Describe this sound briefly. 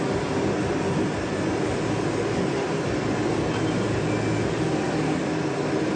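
Steady, loud roar of the gas burners used in borosilicate glassworking, with a low hum under it.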